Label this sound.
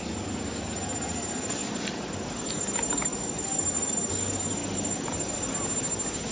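insects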